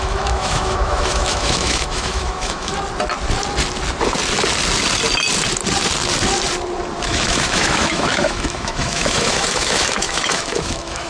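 Woven plastic sacks packed with old tins and glass bottles, rustling in several bursts as a hand pulls them open and handles them.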